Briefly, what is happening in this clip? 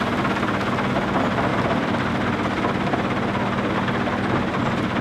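Heavy quarry machinery running steadily.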